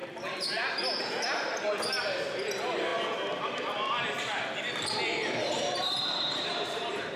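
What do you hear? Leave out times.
Basketball being dribbled on a hardwood gym floor, with sneaker squeaks and indistinct shouts from players, all echoing in a large gym.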